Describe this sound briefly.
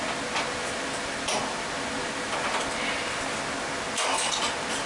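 A few scattered light clicks and taps over quiet room noise.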